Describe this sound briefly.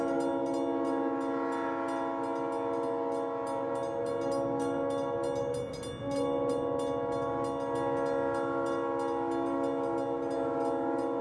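South Shore Freight diesel locomotives passing close by, engines running over the rumble of the wheels on the rail.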